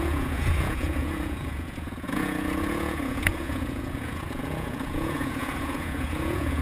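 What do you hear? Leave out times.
Dirt bike engine running and revving up and down as it climbs a rough, rocky trail.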